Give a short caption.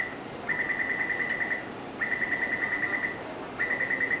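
Taipei Metro door-closing warning.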